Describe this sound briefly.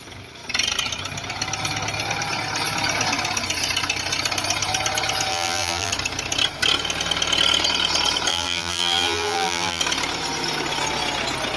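Belarus tractor's diesel engine running steadily as the tractor works loose earth with its front blade.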